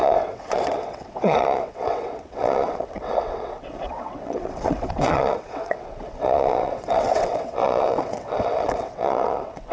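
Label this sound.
dirt bike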